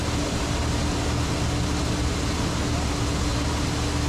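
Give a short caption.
Steady mechanical hum and hiss, with a few short, sharp knocks from the fillet knife against the fish-cleaning table.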